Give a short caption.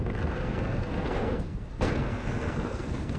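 Strong wind buffeting the microphone as a mountain bike rolls along dirt singletrack, a loud, even low rumble mixed with tyre and trail noise.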